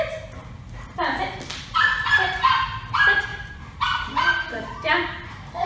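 Presa Canario giving a string of short, high-pitched whines and yips, about a dozen in quick succession.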